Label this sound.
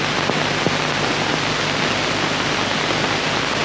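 soundtrack hiss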